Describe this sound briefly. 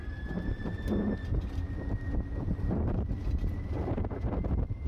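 Small open-sided sightseeing cart driving along a road: a heavy low rumble with wind buffeting the microphone and frequent small rattles and knocks. A thin high whine runs through it, creeping slightly up in pitch.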